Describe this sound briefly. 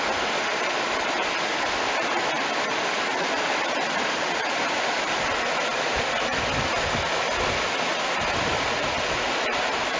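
Rocky woodland stream rushing over boulders and small cascades.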